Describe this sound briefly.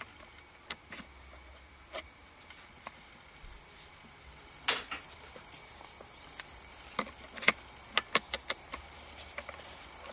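Insects, cricket-like, chirring steadily and high-pitched.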